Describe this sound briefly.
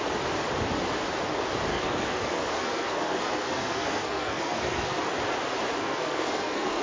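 Steady rushing of whitewater churning through a river hole.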